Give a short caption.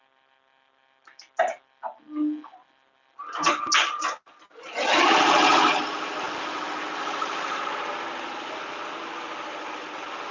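A few clicks and a short beep from a Tajima embroidery machine's controls.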